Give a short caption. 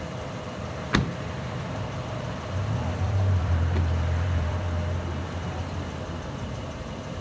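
Car engine running low and steady, with a few sharp car-door clunks.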